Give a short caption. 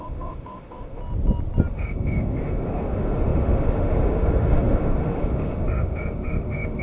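Paragliding variometer beeping over wind rushing past the microphone.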